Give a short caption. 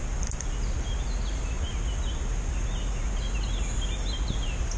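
Outdoor riverbank ambience: a steady high insect drone over a low rumble.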